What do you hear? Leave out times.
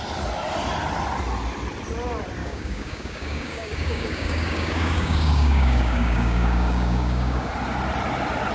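Motor vehicles passing on a residential street, several in turn over a steady low traffic rumble.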